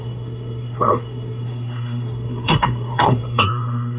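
China bowls clinking against each other four times in quick succession as they are handled and set down among stacked dishes, the last knock leaving a thin ringing tone. A steady low hum runs underneath, and a brief rising-and-falling whine comes about a second in.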